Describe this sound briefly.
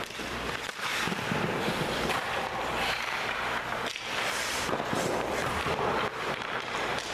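Hockey skate blades scraping and carving across rink ice as the goaltender shuffles and drops into saves, with several sharp cracks of pucks being shot and stopped.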